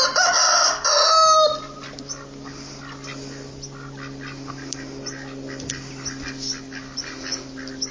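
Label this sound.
farm animal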